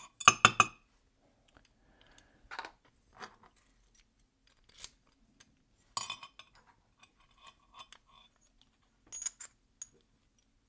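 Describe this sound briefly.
Light metallic clinks and taps of a brass pin-tumbler lock core, its key and a plug follower being handled against an aluminium pinning tray while the core is set up to be taken apart.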